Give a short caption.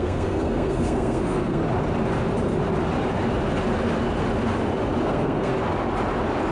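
London Underground Victoria line train heard from inside the carriage as it gathers speed.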